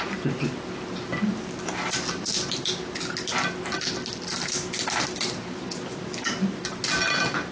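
Boiled snow crab leg shells being cracked and snapped apart by hand: irregular clusters of sharp cracks and crunches, loudest just past six and a half seconds in.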